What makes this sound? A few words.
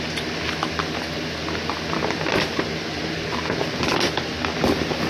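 handling noise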